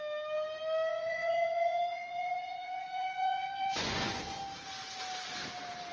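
Fire engine siren wailing slowly: a single tone rises over about four seconds, then slowly falls. About four seconds in, a burst of rushing noise comes in over it and fades.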